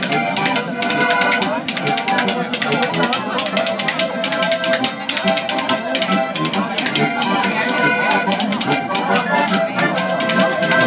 St. artin Hütte, Bayern
Zünftige Musik an heimeligen Platz.